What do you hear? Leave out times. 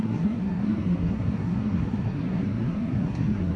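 Steady low rumble of an Airbus A380 cabin in flight, engine and airflow noise heard at a window seat over the wing during the descent to land.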